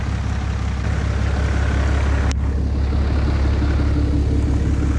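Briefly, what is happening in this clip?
A Ram heavy-duty pickup's Cummins turbodiesel running and pulling as the truck drives past.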